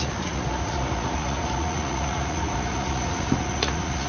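Steady cabin noise inside a Hokuriku Shinkansen bullet train: an even low rumble and hiss with a faint steady whine.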